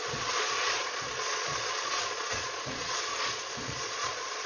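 Diced onion, apple and ground spices sizzling in hot lard in a stainless steel pot. A plastic spatula stirs them with repeated short scrapes against the pot.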